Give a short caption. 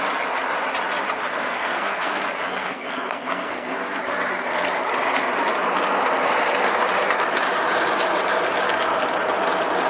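O scale Lobaugh Union Pacific FEF model steam locomotive running under power with a short train of passenger cars: a steady electric-motor and gear whir with wheels rumbling and clicking over the rails.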